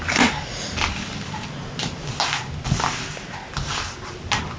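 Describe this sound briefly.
Cards being slid and tapped on a cloth-covered table as hands move through a spread of face-down cards: quiet, scattered clicks and short brushing sounds.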